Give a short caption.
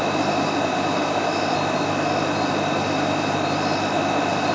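Game-drive vehicle's engine idling: a steady rushing noise with a low hum.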